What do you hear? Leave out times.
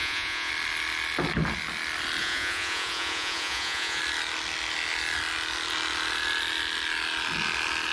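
Cordless electric dog clippers running with a steady whine while clipping a Shih Tzu's coat.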